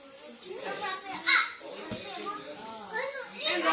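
Small children chattering and playing in a room, their voices overlapping, with one brief loud shout about one and a half seconds in.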